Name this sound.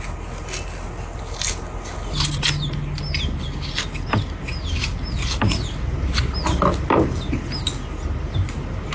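chicken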